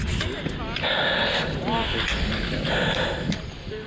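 Outdoor ambience on a ski slope: faint background voices, several short hissing scrapes of skis on snow, and a few sharp clicks.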